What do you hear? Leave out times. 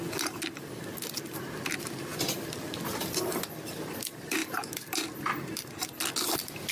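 Repeated clinks, knocks and scrapes of cookware, including a ladle stirring dried chillies in a metal wok.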